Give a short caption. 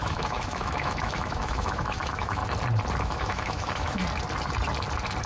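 Nga thongba fish-curry broth boiling in a pan, a steady dense bubbling, as pieces of fried fish are slid in with a spatula. There are a few soft knocks from the spatula against the pan.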